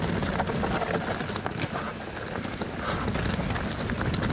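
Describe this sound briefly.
Steel hardtail mountain bike (Nordest Bardino) riding down steep loose scree with the brakes held on: tyres crunching over rock and the bike rattling, with frequent sharp clicks and knocks, over steady wind noise on the microphone.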